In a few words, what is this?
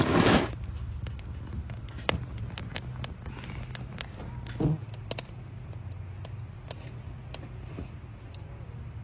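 camp stove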